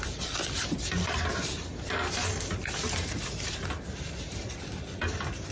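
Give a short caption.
Thin plastic tablecloth strips rustling and crinkling faintly as they are knotted onto a wire wreath frame, in irregular bits with a few sharper crinkles.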